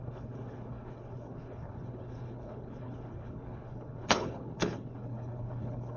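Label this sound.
pool cue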